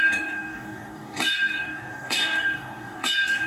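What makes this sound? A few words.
level crossing bell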